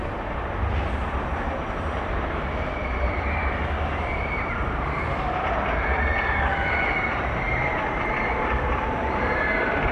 berlin, voltairestr. - christmas market sounds in courtyard
courtyard revisited 1y later. tuning into the diffuse sound field created by echoes and reflections from the nearby christmas market fun fair.